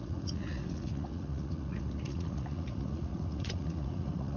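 Water dripping and splashing off a gill net being hauled in by hand, with scattered small clicks and taps, two sharper ones late on, over a steady low rumble.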